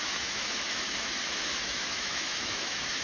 Soundscapes > Nature
Field recording of cascading water at Erawan Waterfall in Thailand. Strong water flow with natural forest ambiance.